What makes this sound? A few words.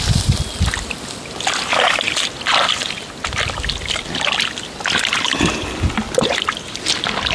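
water splashing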